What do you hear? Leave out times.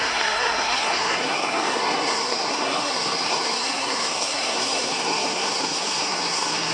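Running turbofan engines of a regional jet with rear-mounted engines: a steady jet whine and rush with several high steady tones.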